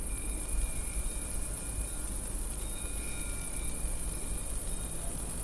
high-tension lines and cows - KODAMA document
Recording made by Hitoshi Kojo during KODAMA residency at La Pommerie
france, 12 September 2009, ~12:00